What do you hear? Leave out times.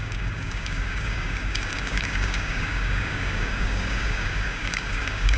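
Wind rumbling over a helmet-mounted camera on a moving Honda motorcycle in the rain, with many raindrops ticking sharply on the camera case and the engine running faintly underneath.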